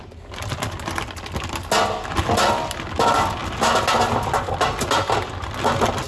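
Frozen potato nuggets poured from a plastic bag onto a foil-lined baking tray: a run of sharp irregular clicks and rattles as the hard pieces land on the foil, with the bag and foil crinkling.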